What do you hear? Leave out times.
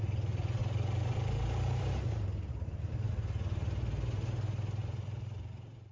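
Engine of an open-sided commuter vehicle running steadily under way, with road noise, heard from inside the passenger compartment.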